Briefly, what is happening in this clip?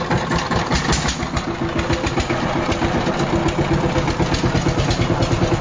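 Two-wheel power tiller's single-cylinder diesel engine running, a loud, rapid, even chugging as the tiller is driven along.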